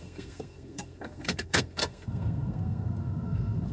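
A few sharp clicks, then the steady low rumble of a car's cabin on the move, with engine and road noise.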